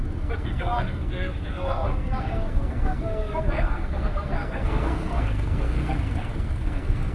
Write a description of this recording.
Traffic Sound, Noon break, in the Park, Workers break